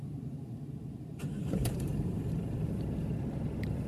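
Chevrolet Tavera's engine starting about one and a half seconds in: a brief crank with two sharp clicks, then a steady idle.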